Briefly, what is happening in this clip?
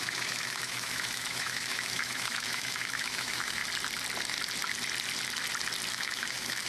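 Chicken pieces shallow-frying in hot oil in a pan: a steady, dense sizzle with constant fine crackling as the skin browns.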